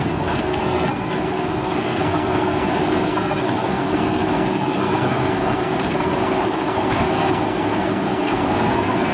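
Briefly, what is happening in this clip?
Maxxi Bimo rice combine harvester running steadily as it cuts and threshes flattened (lodged) rice, a dense mechanical din with a faint steady whine on top.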